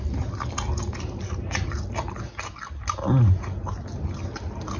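Close-up eating of baked chicken: biting and chewing with many small wet mouth clicks and smacks. About three seconds in comes a short hum from the eater, falling in pitch.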